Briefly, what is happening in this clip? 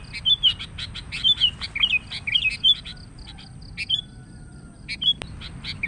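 Sooty-headed bulbuls (kutilang) giving noisy, rapid chattering calls.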